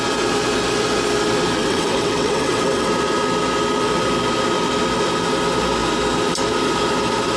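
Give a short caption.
Steady fan noise with a faint steady whine from the DragonMint T1 bitcoin ASIC miner's cooling fans, running at about 45% speed inside a soundproofed enclosure.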